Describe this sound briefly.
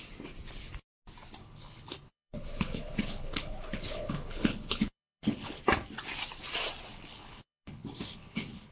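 Hands kneading sticky, wet bread dough mixed with chopped green onions in an aluminium bowl: irregular squelching, sticky pulling and soft slaps, in several short stretches that break off abruptly.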